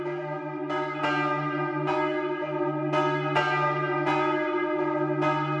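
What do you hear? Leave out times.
Church bells ringing.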